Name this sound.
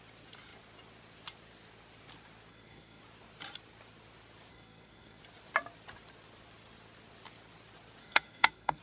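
chopping bamboo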